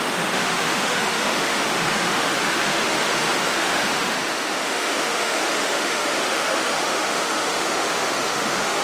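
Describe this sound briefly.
Mountain stream rushing over rocks.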